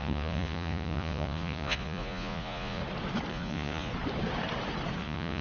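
Steady wind noise on the microphone and water lapping on the open water, with one sharp click about one and a half seconds in.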